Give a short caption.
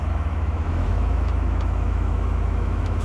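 Heavy diesel engine of earthmoving machinery running under load, its pitch wavering up and down.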